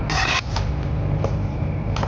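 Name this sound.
spoon scraping pan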